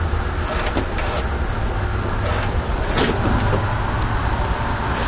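Rototiller belt-engagement lever on a mini bike being worked by hand: clicks and metal scraping from the clutch linkage as it engages and disengages, over a steady low hum.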